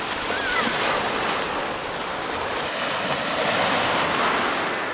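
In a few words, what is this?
waves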